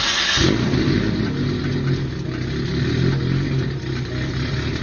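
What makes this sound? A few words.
car engine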